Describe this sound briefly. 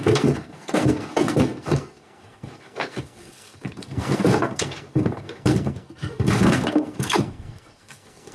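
Irregular knocks, thuds and scrapes of a vintage sinusoidal unit's stuck inner chassis being worked loose and pulled out of its wooden carrying case, ending in a longer scrape as it slides free.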